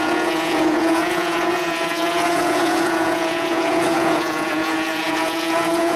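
A pack of Porsche 911 GT3 Cup race cars with flat-six engines, passing through a corner and accelerating onto the straight. It gives one steady, loud engine note with others layered under it, sagging slightly about four and a half seconds in and rising again near the end.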